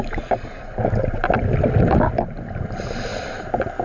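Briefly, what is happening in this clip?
Choppy sea water slapping and splashing over a camera held at the surface, in irregular bursts.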